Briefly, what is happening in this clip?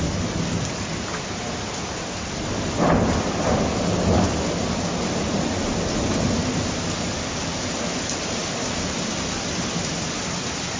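Steady rain falling through a thunderstorm, with two rolls of thunder.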